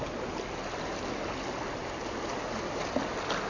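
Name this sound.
sea waves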